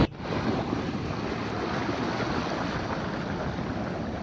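Sea surf washing up a sandy beach: a steady rush of breaking waves and foam that swells louder near the end. In the first moment a louder gust of surf and wind cuts off abruptly.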